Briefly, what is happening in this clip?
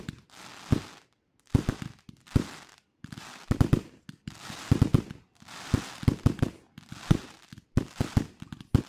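Aerial fireworks shells bursting in rapid, overlapping succession with crackling.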